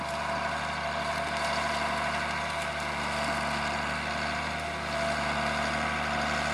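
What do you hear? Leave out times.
John Deere 4640 tractor's turbocharged six-cylinder diesel engine running steadily while pulling a grain cart.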